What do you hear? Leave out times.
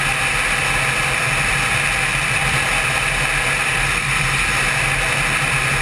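Honda CBR600 sport bike's inline-four engine running at a steady cruise, heard from a helmet-mounted camera along with the rush of wind, with no change in engine pitch.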